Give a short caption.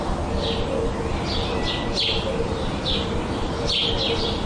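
Small songbirds chirping.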